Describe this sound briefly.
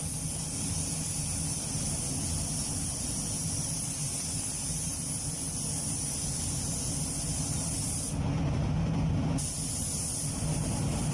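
Steady ventilation noise of a car spray booth.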